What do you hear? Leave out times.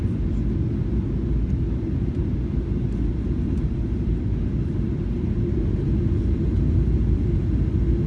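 Steady low rumble of cabin noise inside a Boeing 737-800 airliner on its approach, from the engines and the air rushing past the fuselage.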